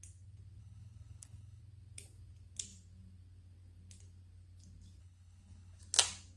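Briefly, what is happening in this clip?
Transfer paper being slowly peeled off a glass bottle to leave a vinyl decal, giving scattered small crackles and ticks.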